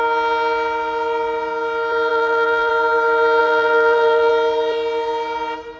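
Locomotive horn of an approaching train sounding one long, loud blast of about six seconds. It cuts off suddenly near the end.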